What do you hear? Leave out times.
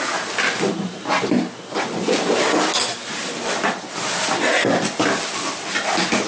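A cardboard box being set down and opened: irregular scrapes, rustles and light knocks of the cardboard flaps and lid.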